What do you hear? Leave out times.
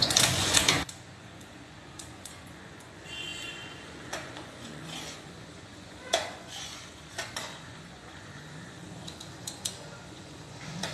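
Thattai dough disc slid into hot oil in a kadai.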